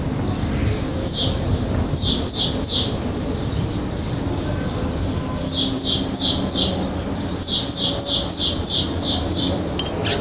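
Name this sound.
bird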